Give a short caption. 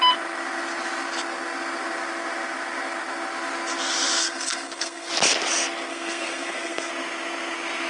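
Steady hum and whir of an old 1990 Vendex Headstart III PC (cooling fan and hard drive), with a few soft keyboard clicks.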